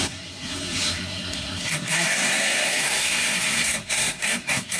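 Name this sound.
cordless drill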